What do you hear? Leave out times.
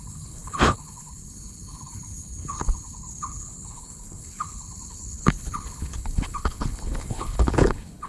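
Forest ambience.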